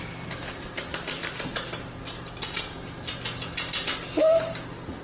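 A puppy scratching itself with a hind leg, giving rapid light clicks and taps, then one short high whine about four and a half seconds in. Near the end its claws click on a hardwood floor as it trots off.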